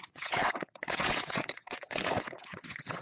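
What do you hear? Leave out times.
Foil wrapper of a 2010 Bowman Draft Picks baseball card pack crinkling and tearing as it is handled and ripped open.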